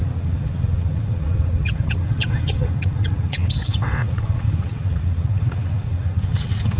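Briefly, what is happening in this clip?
Outdoor ambience.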